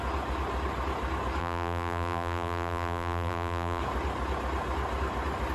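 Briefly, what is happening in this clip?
Scania LBS141's V8 diesel engine idling steadily, a low, even rumble that never changes.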